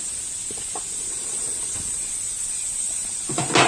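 Low steady background with a few faint ticks, then one sharp, short click near the end.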